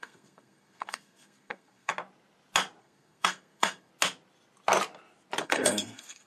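A dozen or so light, sharp taps on a metal punch, irregularly spaced, driving a bronze-type motor bushing a little further into the housing of a Singer 201-2 potted motor to take out the shaft's end play.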